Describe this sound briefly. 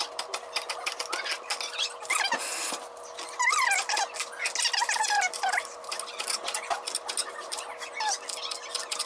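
Small kitchen knife chopping green onions on a cutting board.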